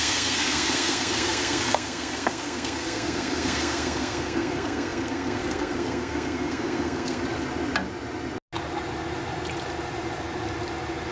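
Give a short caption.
Stir-frying in a wok: sliced onions, chillies and curry leaves sizzle in hot oil while a wooden spatula scrapes and taps the pan.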